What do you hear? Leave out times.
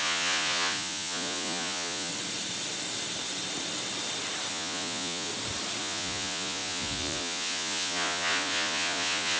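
Dog grooming blower dryer blowing a steady rush of air through its hose nozzle.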